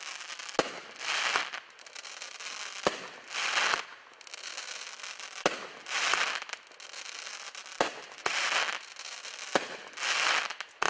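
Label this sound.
firework cake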